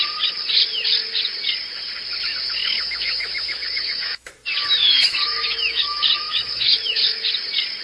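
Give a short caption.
Nature ambience of birds chirping and insects trilling, laid over the picture as a loop.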